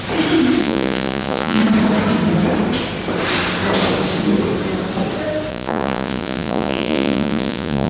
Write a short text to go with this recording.
Friedrich-Krause-Ufer, Berlin - Ausländerbehörde (aliens registration office) corridor ambience. [I used an MD recorder with binaural microphones Soundman OKM II AVPOP A3]